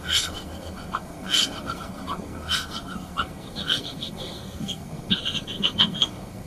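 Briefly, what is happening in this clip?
Miniature kitchen knife chopping vegetables on a small wooden cutting board.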